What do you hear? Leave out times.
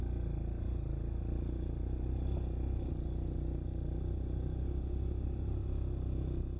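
ATV (four-wheeler) engine running steadily under way over a rough dirt and rock trail.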